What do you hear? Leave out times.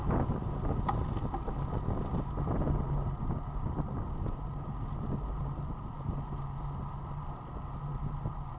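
Steady wind rush and tyre rumble from a bicycle rolling along asphalt at about 25 km/h, heard through an action camera's microphone on the moving bike.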